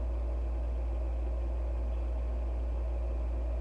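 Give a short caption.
A steady, unchanging low hum with a few fainter steady tones above it: constant background noise of a room or the recording, with no other sound standing out.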